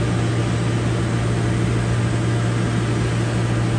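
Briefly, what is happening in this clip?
Steady electric machinery hum from a Biesse CNC router's panel loading station: a loud low drone with fainter steady tones above it and no change in pitch or level.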